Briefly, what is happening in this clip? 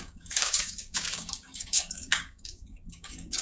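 Trading-card pack wrapper being torn open and crinkled by hand, a string of short, irregular rustles and crackles.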